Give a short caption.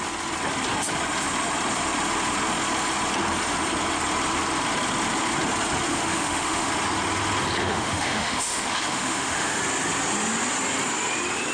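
A 2010 DaDee Scorpion automated side-loader garbage truck at work, its diesel engine running steadily with rising whines as it revs to drive the hydraulic arm. Short air-brake hisses and sharp knocks come several times as carts are handled.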